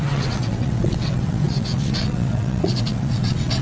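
Whiteboard marker squeaking and scratching in short, irregular strokes as letters are written on the board, over a steady low hum.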